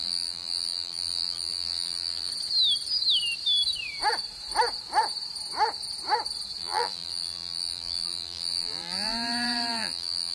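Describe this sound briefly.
Meadow insect soundscape.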